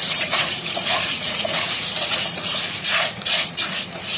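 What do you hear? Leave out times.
Rice being washed in a metal pot.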